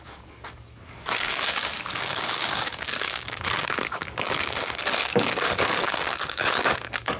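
Plastic packaging crinkling and rustling as it is handled and opened, starting about half a second in and going on irregularly with many sharp crackles.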